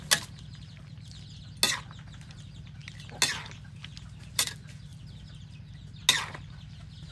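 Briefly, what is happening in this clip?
Chickens clucking now and then over a steady low hum.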